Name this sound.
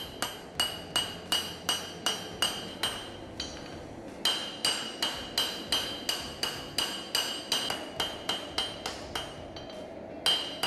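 hammer on anvil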